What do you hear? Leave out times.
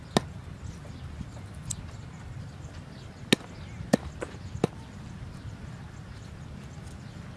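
Wooden pestle pounding garlic cloves on a wooden chopping board: sharp knocks at irregular spacing, often two or three in quick succession, with pauses between, over a low steady rumble.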